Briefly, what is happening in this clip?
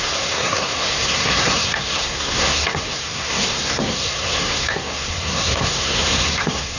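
Marinated rice with whole spices frying in oil in an electric multi-cooker's pot, sizzling steadily.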